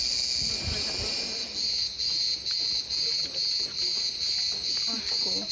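Cicadas buzzing in a loud, high chorus. It is steady at first and from about one and a half seconds in pulses at roughly two to three beats a second.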